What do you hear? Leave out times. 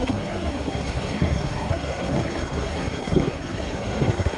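City street traffic noise.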